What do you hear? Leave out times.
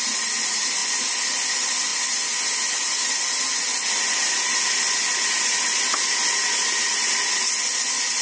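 Sawmill band saw running: a loud, even hiss with a faint steady whine underneath.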